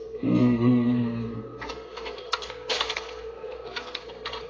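Typing on a computer keyboard: irregular clicking keystrokes from about two seconds in. A brief low hum sounds about half a second in, before the typing.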